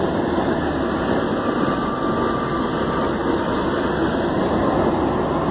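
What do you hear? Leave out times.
Steady road noise heard inside a moving car's cabin: tyres running on the road and the engine at cruising speed, an even rumble that does not change.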